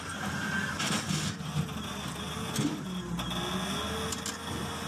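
Excavator's diesel engine running under load, with a hydraulic whine that dips and rises again, and a few sharp clanks as the steel sheet piles are handled.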